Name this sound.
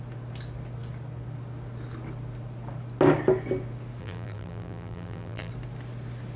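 mug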